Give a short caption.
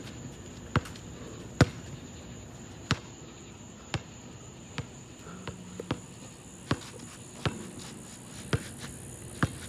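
A basketball bouncing on an asphalt court as it is dribbled.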